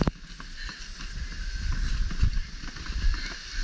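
Wind rumbling on the microphone, with irregular crunching thumps of footsteps in snow and a sharp click about a quarter second in.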